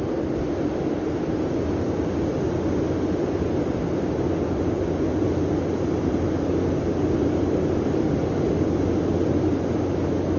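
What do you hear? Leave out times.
Steady rushing of wind and breaking sea surf, an even, unbroken noise.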